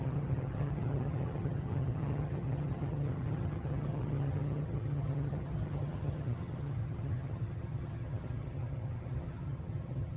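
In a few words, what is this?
ship engine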